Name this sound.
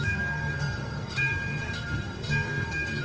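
crossing bell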